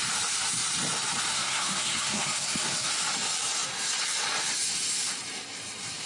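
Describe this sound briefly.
Gas cutting torch hissing steadily as it cuts through a steel railway rail.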